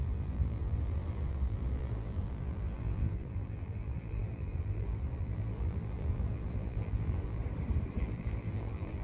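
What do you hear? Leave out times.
Freight train cars, mostly autoracks, rolling past at close range: a steady rumble of steel wheels on rail, with a couple of sharp clicks late on.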